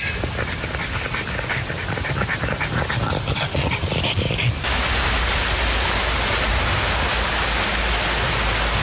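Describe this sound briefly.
French bulldog panting as it trots closer, the quick breaths growing louder.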